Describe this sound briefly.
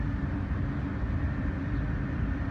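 Antonov An-124's four Progress D-18T turbofan engines at takeoff power as the freighter begins its takeoff roll: a steady rumble with a thin high whine above it.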